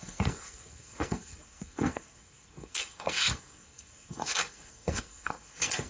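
Hikers' footsteps and trekking-pole taps on sandstone and loose rock: irregular short, sharp steps and clicks, one or two a second.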